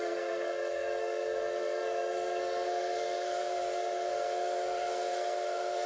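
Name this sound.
steam whistle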